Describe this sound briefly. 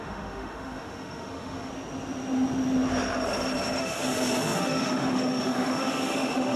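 Steady rumbling noise of trains and traffic.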